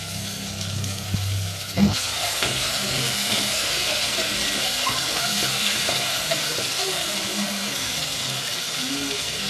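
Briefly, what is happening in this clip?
Sliced onions sizzling as they fry in oil in an aluminium pot, stirred with a wooden spoon.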